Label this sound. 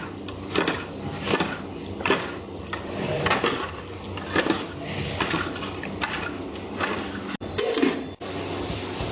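spoon in pot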